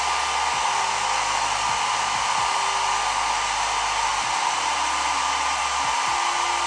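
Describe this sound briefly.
Hand-held blow dryer running steadily with a thin, even whine, blowing on the lace of a lace frontal wig to dry the sprayed-on product and lock the lace down.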